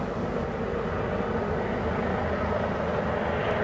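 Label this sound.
locomotive blower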